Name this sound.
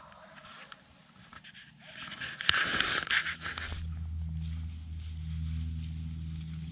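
dog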